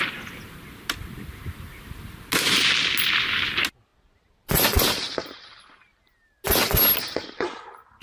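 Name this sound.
rifle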